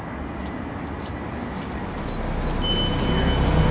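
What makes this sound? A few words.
film score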